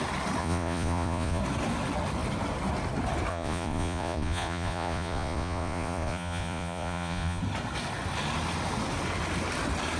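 Off-road vehicles, a Jeep among them, towing small camper trailers drive slowly past through muddy puddles on a gravel trail: engines running at low speed, with tyres splashing and sloshing through the water.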